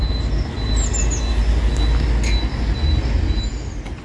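Small birds chirping, with short high whistles and glides, over a steady low outdoor rumble.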